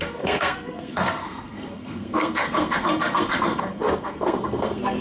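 Large tailor's shears cutting through fabric on a table. There are a few separate clicks first, then from about two seconds in a quick run of snips, about five a second.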